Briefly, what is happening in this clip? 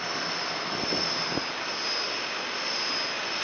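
Rotary water bottle filling and capping machine running.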